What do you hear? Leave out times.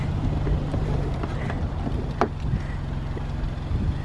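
Car engine idling steadily, with a few light knocks over it.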